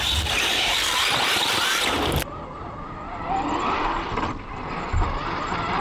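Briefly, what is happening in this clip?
Radio-controlled off-road cars driven on a dirt track, their motors whining high and rising and falling with the throttle.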